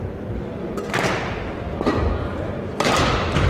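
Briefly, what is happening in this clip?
Badminton rally.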